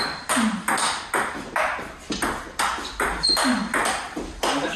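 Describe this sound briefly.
Table tennis rally.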